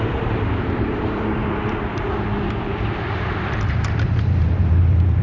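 Steady rumbling hiss with a strong low hum from a worn early videotape's sound track, with a few crackles about three and a half seconds in where the tape glitches.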